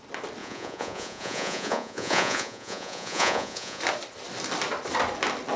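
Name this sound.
balloon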